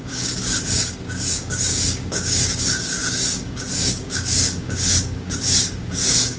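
Charcoal stick scratching across drawing paper in quick, even, repeated strokes, two or three a second, faint, as lines are drawn and darkened.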